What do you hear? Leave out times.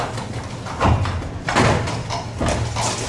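Irregular knocking and clattering of workers fitting prefab wall panels into place.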